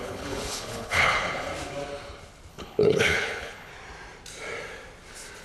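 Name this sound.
human breath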